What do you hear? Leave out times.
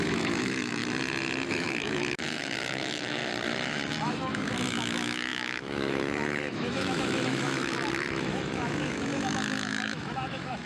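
Dirt bike engines revving up and down as motorcycles race on a dirt track, the pitch rising and falling with the throttle.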